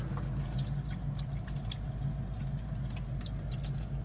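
Ice maker running mid-cycle, with ice cubes forming on its evaporator plate. Its water pump hums steadily as it circulates water that splashes and trickles over the plate back into the tray, with scattered small drips.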